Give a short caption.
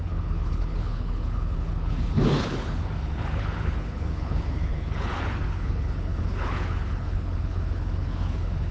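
Vehicle engine running steadily with a low rumble.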